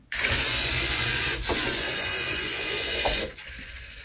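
LEGO Mindstorms EV3 robot's drive motors and plastic gears running as the robot drives off. The noise starts suddenly, breaks off briefly about halfway, and stops shortly before the end.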